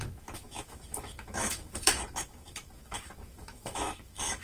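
Light rustling and scraping as the Sanitaire SC899 upright vacuum's long power cord is unwound and dragged over a plastic drop sheet, with a few sharper clicks, the loudest about two seconds in.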